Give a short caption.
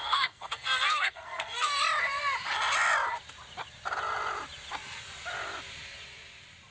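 Philippine native chickens in a coop: chicks peeping in quick, short falling notes with a hen clucking.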